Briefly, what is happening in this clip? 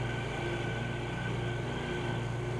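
Scag Cheetah 52 zero-turn riding mower running steadily while mowing grass, with a constant low engine hum and steady higher whine.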